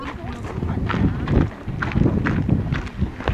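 Indistinct voices of people talking, with a run of clicks and knocks and low rumbling noise close to the microphone.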